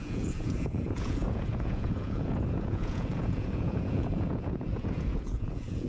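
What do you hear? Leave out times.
Wind buffeting an action camera's microphone on a mountain bike descending a trail, over the rumble of knobby tyres on dirt and wooden decking and the clatter of the bike over bumps.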